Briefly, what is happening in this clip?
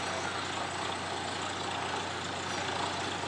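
Truck-mounted borewell drilling rig running steadily while drilling, its engine and air compressor making a loud, continuous drone with a steady low hum, as slurry is flushed up out of the bore.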